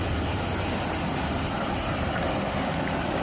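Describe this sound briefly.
Steady chorus of cicadas.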